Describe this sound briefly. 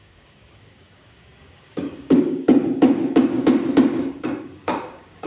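Hammer driving nails into wooden formwork boards: a few scattered blows.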